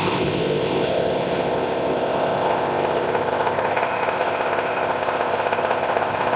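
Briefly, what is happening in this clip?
Milling machine face mill at 1,000 rpm taking a 1 mm deep cut across a metal workpiece, driven by a power feed at 100 mm/min.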